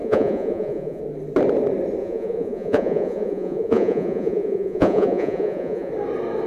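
Padel rally: the ball is struck by rackets and bounces off the court and walls, about six sharp knocks roughly a second apart, ringing in a reverberant indoor hall.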